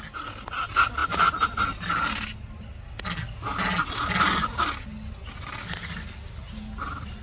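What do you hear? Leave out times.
Macaque calls.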